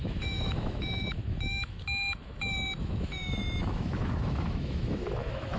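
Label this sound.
variometer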